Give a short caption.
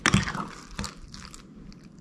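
A fork mashing ripe avocado in a glass bowl: wet squishing and crunching in irregular bouts, with sharp taps where the fork meets the glass.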